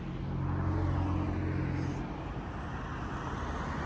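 Street traffic: a motor vehicle's steady engine hum for the first couple of seconds, then a broad rush of road noise as traffic goes by.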